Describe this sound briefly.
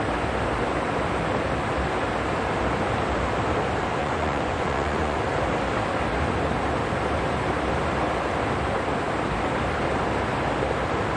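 Rocky forest stream running over stones: a steady, even rush of water.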